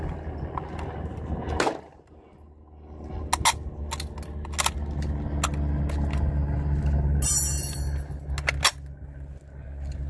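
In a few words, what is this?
rifle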